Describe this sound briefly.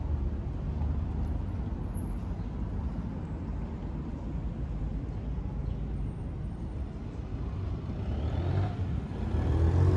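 Road traffic on a city street: cars running past with a steady low rumble.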